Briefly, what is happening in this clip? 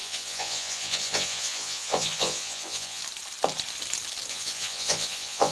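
Sliced onions sizzling in hot oil in a granite-coated frying pan, a steady frying hiss, while a wooden slotted spatula stirs them with many knocks and scrapes against the pan.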